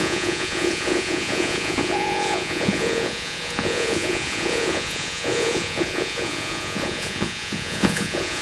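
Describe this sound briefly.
MakerBot Replicator 2 desktop 3D printer printing: its stepper motors sing in short tones that keep changing pitch as the extruder head moves back and forth, over a steady fan hiss.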